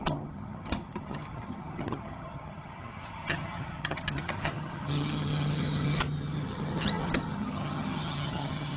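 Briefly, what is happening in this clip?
Sharp knocks and clicks from a handheld camera being carried around a car.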